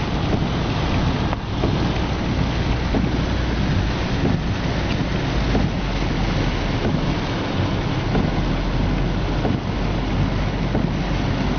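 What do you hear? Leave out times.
Heavy rain beating on a car in a gusty storm, with wind rumbling on the microphone.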